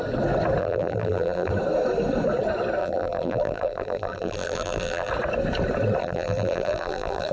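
Underwater sound picked up by a diver's camera: a continuous crackling and rushing with scattered clicks and low thumps, and a brief hissing burst about halfway through.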